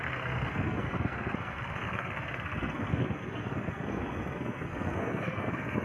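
Diesel engines of farm tractors running as a line of tractors drives past close by, a dense, steady rumble.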